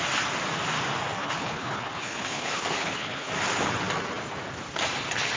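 Ice hockey play on a rink: a steady wash of skates on the ice and arena noise, with two sharp clacks of stick or puck about five seconds in.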